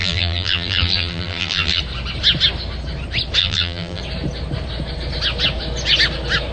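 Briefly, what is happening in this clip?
A flock of house sparrows chirping as they feed, many short chirps overlapping in quick, irregular succession.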